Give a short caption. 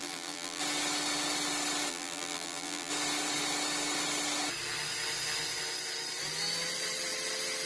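Cordless drill motor spinning a 24-gauge core wire in its chuck, so that a thin wire wraps around the core to form a Clapton coil.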